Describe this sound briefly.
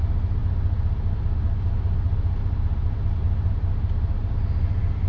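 Heavy truck's diesel engine running steadily, a low even rumble heard from inside the cab.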